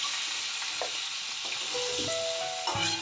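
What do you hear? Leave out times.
Prawns sizzling in hot oil in a steel kadhai as a steel spatula scoops them out.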